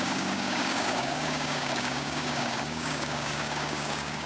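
Jeep Cherokee XJ's diesel engine running under load as the vehicle crawls through a muddy creek bed. The engine note drops at the start and climbs about a second in, over a steady rushing noise.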